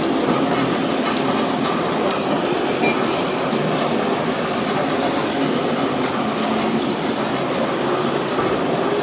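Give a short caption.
Steady rain falling, with many individual drops ticking sharply on close surfaces.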